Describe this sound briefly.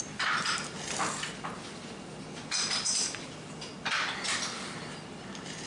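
Small plastic Lego pieces being handled and pressed together: scattered clicks and short clatters.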